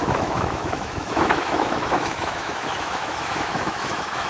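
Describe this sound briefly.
Steady road and traffic noise heard from a moving vehicle on a town street, with wind buffeting the microphone.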